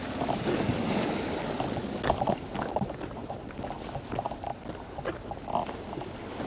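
Irregular clicks, taps and rustling from handling a freshly landed rockfish and its fishing rig, over a steady background hiss.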